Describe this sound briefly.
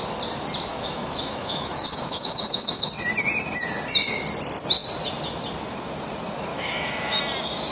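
Birdsong.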